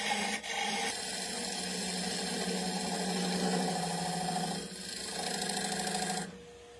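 Turning chisel cutting into the face of a large wooden disc spinning on a wood lathe: a steady scraping over the hum of the lathe. The cut stops about a second before the end, leaving only quieter running.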